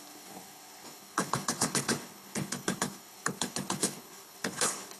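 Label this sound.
metal tapping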